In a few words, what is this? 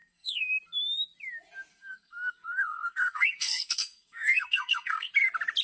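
shama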